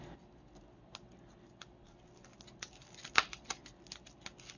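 Scissors snipping and crinkling through black plastic wrapping: a faint scatter of short sharp clicks, starting a little under three seconds in.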